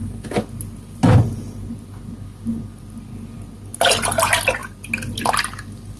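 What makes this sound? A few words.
pouring liquid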